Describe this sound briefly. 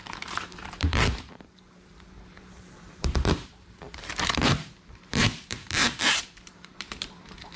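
Adhesive vinyl wrap film being peeled away from a boat hull in about six short pulls, each a brief rip.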